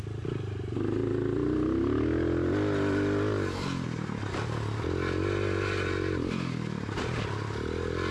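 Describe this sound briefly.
Dirt bike engine under way on a motocross track, revving up and down over and over as the rider opens and closes the throttle, with clattering knocks from the bike over the bumps.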